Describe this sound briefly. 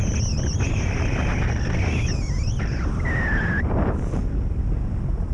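Airflow of paragliding flight buffeting the microphone: a loud, steady rush of wind noise.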